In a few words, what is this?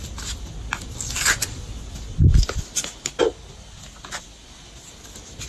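slime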